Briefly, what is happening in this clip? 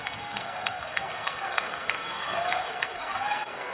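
Basketball game sounds in a gym: the ball dribbling and bouncing, with many voices from players and spectators echoing in the hall.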